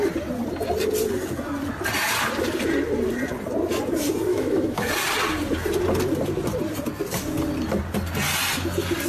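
Many domestic pigeons cooing at once, a steady overlapping cooing throughout. Four short, hiss-like noises stand out over it, a few seconds apart.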